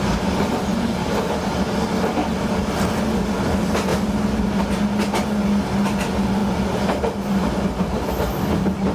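Diesel railcar engine idling while the train stands at a station, a steady low hum. A few faint clicks come in the middle.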